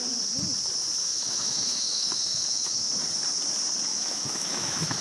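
Insects droning in the surrounding vegetation: one steady, unbroken high-pitched buzz.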